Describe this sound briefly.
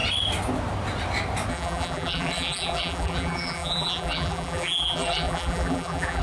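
Newly hatched Gouldian finch chicks giving faint, high begging chirps in short runs, some as quick buzzy trains, as they gape for food.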